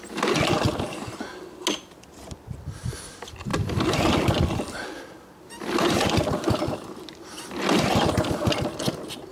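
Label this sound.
lawnmower engine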